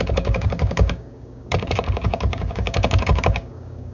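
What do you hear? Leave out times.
Fast typing on a Deck Francium mechanical keyboard fitted with silent red (dampened linear) switches, PBT keycaps and lubed stabilizers.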